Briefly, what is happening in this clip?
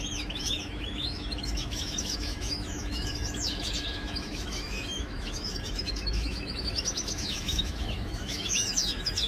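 European goldfinches twittering and chirping, with dense, rapid high trills that go on without a break.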